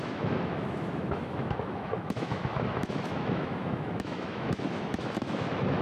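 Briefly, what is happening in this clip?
Fireworks display.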